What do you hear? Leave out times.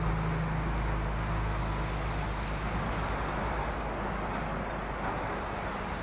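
Jet engines of a Boeing 767-300ER at takeoff thrust as it climbs out after takeoff.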